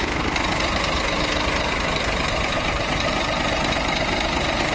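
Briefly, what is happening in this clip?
Ford Ranger pickup driving on a dirt road, heard from inside the cab: a steady mix of engine noise and tyre and road rumble.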